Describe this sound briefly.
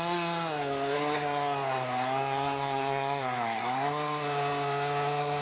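Two-stroke chainsaw running under load as it cuts into a tree trunk, its engine note sagging and recovering again and again as the chain bites into the wood.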